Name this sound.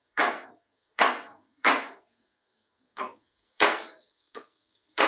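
knocking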